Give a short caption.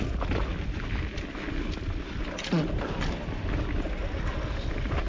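Riding an electric mountain bike over rough, rocky trail: wind rumbling on the camera's microphone.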